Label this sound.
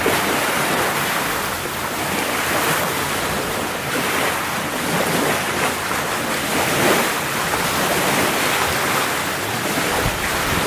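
wind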